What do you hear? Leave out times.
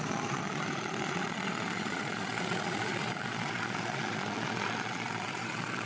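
Class 37 diesel locomotives (English Electric V12) under power passing close by, the engine noise loud and steady with a thin high turbocharger whistle over wheels running on the rails.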